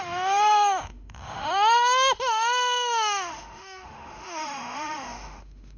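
A baby crying: three or four long, high wails about a second each with short breaths between, the last one fainter and wavering.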